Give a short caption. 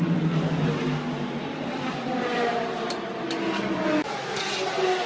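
Race car engines running, their pitch rising and falling.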